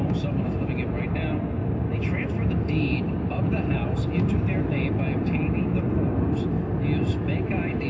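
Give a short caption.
Steady road and engine noise inside a car cruising on a highway, with many faint short clicks.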